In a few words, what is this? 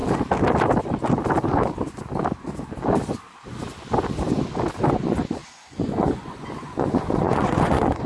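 wind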